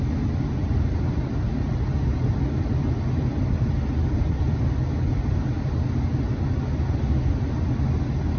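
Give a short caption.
Steady low rumble of road and engine noise inside a moving road vehicle, heard through closed windows, with a freight train rolling alongside.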